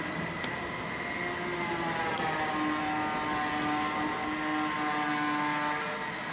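Southwest Trak DPM CNC bed mill running, a steady electric-machine whine made of several pitched tones. Some of the tones dip slightly in pitch and come back up in the middle. A few light ticks sound over it.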